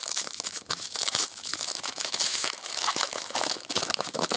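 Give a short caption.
Foil wrapper of a Spider-Man FilmCardz trading card pack being torn open and crinkled by hand.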